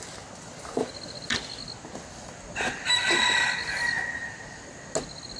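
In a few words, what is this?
rooster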